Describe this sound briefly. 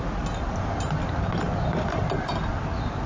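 Small metal parts hanging on wire hooks clinking against a metal rod and each other as they are dipped into a tub of water: a scatter of sharp clicks and light taps.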